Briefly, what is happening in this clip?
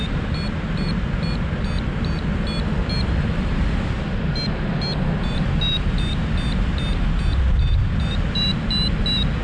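Wind rushing over the microphone in paragliding flight, with a flight variometer beeping in quick runs of short high tones whose pitch steps up and down, the vario's signal that the glider is in rising air.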